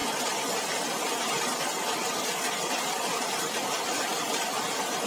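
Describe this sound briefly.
Heavy rain falling steadily on a zinc sheet roof and splashing on wet paving: a dense, even patter that holds the same level throughout.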